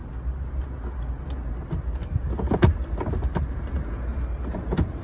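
Sharp plastic clicks and knocks as the Hyundai iX55's cabin air filter cover is worked into its housing behind the glovebox, about five of them, the loudest about three seconds in. A steady low rumble runs underneath.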